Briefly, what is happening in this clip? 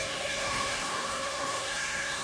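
Renault Formula 1 engine running on a dynamometer, held at high revs with a steady, high pitch.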